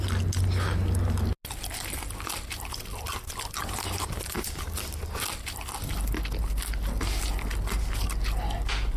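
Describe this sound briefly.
Close-up cracking of seed or nut shells between the teeth, with chewing: a string of short, sharp crackles and crunches at irregular intervals.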